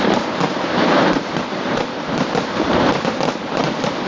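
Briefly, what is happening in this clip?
Fireworks going off: a long, rapid, irregular string of sharp bangs and crackles.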